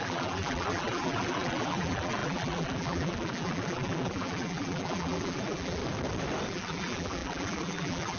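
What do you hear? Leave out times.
Sikorsky CH-53 heavy-lift helicopter hovering close overhead.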